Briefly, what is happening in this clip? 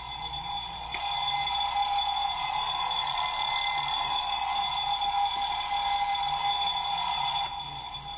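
Big Ben Moonbeam alarm clock's bell alarm ringing continuously: the bell stage that follows its gradually brightening wake-up light.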